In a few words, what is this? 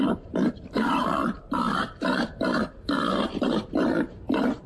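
babirusa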